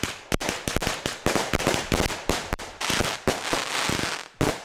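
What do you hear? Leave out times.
Two consumer firework batteries (cakes) firing together: a rapid, irregular string of shots and aerial bangs with dense crackle between them.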